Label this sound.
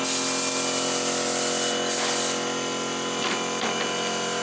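spray gun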